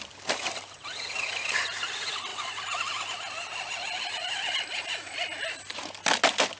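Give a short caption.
Electric drive motor and gears of a scale RC rock crawler whining as it works up a rock face.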